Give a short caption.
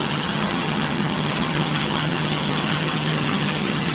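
KATO 117-series N-gauge model train running on model track, a steady rumbling whirr of small wheels and motor.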